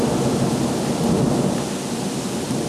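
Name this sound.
thunder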